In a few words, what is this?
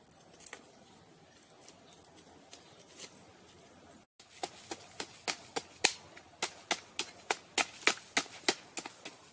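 knocking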